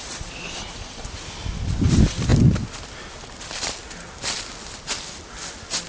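Footsteps of a person walking on a woodland trail, a little under two steps a second. A louder low rumble comes about two seconds in.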